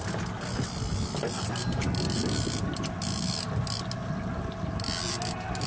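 Daiwa Magda Pro line-counter trolling reel being cranked to bring in a hooked fish, its gears making a steady mechanical ratcheting, with a few sharper clicks. A steady low hum, typical of a boat's motor, runs underneath.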